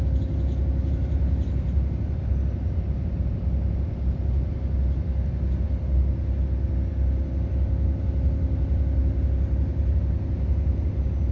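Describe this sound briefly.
Cabin noise inside a Volvo 8500 B12BLE city bus cruising at motorway speed: a steady low rumble from the engine and tyres on the road.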